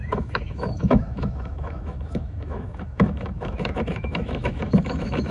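Hand screwdriver turning a long screw through a caravan door panel into its plastic housing: irregular small clicks and creaks, with one sharper knock about three seconds in.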